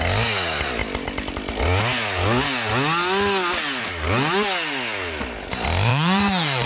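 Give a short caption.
Chainsaw limbing a fallen spruce.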